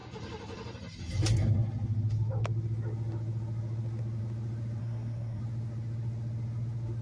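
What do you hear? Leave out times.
A 1978 Chevrolet C10 pickup's engine cold-starting, heard from inside the cab.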